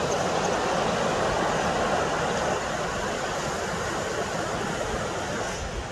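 Ocean surf: small waves breaking and washing in, a steady rushing noise that eases slightly about halfway through.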